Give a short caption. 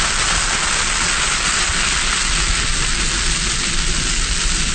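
Freshly poured soda fizzing in a glass: a steady crackling hiss of carbonation bubbles bursting at the surface.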